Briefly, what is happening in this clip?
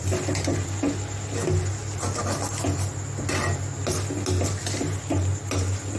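Steel spatula stirring and scraping a thick vegetable gravy in a stainless steel kadai, with irregular clacks and knocks of metal on metal. A steady low hum runs underneath.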